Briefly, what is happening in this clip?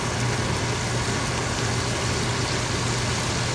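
Razor clams and onions sizzling and bubbling in a hot pot: a steady hiss, with a low steady hum underneath.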